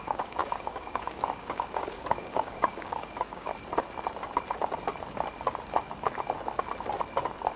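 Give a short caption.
Horse hooves clip-clopping steadily in a rapid, continuous patter of knocks.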